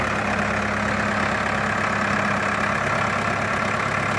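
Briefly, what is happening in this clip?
Ford 5000 farm tractor's engine running steadily as the tractor is driven slowly.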